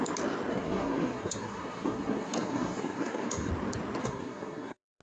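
Computer mouse clicking, about seven short sharp clicks at irregular intervals, some in quick pairs, over a steady background hiss. The audio drops out completely for a split second near the end.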